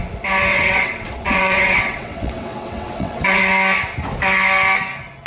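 Fire alarm horns sounding the temporal-three evacuation pattern: three pulses, a pause of about a second, then three more. The last pulse is loudest and stops abruptly.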